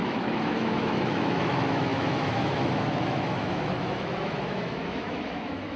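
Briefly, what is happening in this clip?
Propeller aircraft flying past.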